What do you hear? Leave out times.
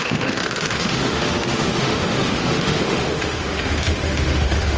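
Several battery-powered Tonka Climb-Overs toy trucks running together on a plastic track, their small motors whirring and their wheels clattering on the plastic.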